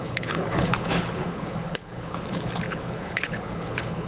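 Eggshells cracking and small clicks as raw eggs are broken by hand into batter-filled egg-bread moulds, over a steady low hum.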